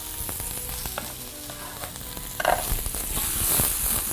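Chopped savoy cabbage sizzling in hot oil in a frying pan, with the pan shaken and the leaves tossed near the end.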